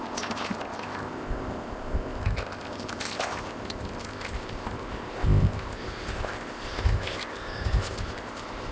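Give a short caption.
Shallow, rocky Big Thompson River running over its stony bed, a steady rush of water, with a few low rumbles of wind on the microphone.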